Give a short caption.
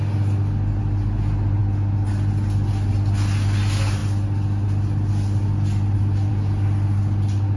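Refurbished 1994 Mitsubishi elevator car travelling between floors, heard from inside the car: a steady low hum with a few constant tones.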